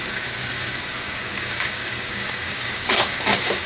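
Creamy carbonara sauce sizzling in a stainless steel wok as it is stirred with a metal spatula. The spatula scrapes and clinks against the pan once about two seconds in and several times in quick succession near the end.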